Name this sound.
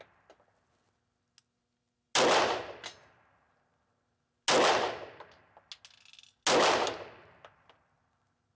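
pistol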